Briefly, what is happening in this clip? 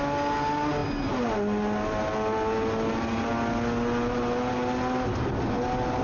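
Mazda RX-8 race car's two-rotor rotary engine heard from inside the cockpit, pulling hard with its pitch climbing slowly through long stretches.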